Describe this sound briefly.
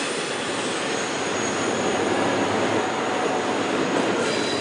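Double-stack intermodal freight cars rolling across a bridge: a steady rumble of steel wheels on rail with scattered clicks at the rail joints.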